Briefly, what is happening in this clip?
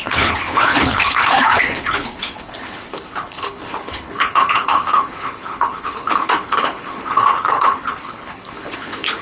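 Bathtub water sloshing and splashing as a golden retriever puppy wades in it and a hand washes it. The water noise comes in loud bursts.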